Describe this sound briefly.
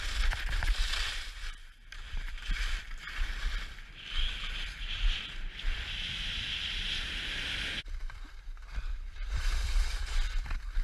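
Skis hissing and scraping over hard-packed snow at speed, with wind rumbling on the microphone.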